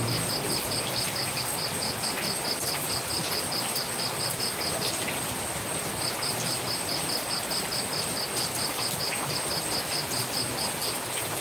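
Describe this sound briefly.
Night insects calling over steady rain: a constant high buzz and a rapid, pulsing trill that stops and starts again a few times, against the even hiss of falling rain.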